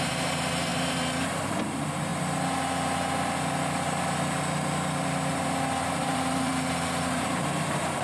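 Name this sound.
excavator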